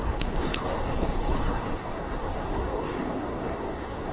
This is one of my first experiments recording with a Sound Devices; the set-up is Sound Devices 702 plus Audio Technica BP4029 stereo microphone. I am not sure if I had the channels linked correctly, as I had to boost the left a little in post-production to balance left and right channels. Haren is a very quiet district on the outskirts of Brussels, and the day we visited was very windy. There are many trains passing through, and lots of quiet green pockets of land. I was standing in a sheltered spot beside the wall that surrounds St Catherine's Church. I could hear very close by, the sounds of birds and the wind moving through the ivy; and more distantly, the trains passing and traffic moving gently in the nearby square. It is not my favourite recording ever; it's a little windy in places. However it does document a careful listening experience in what was to me a completely foreign land and sound scape.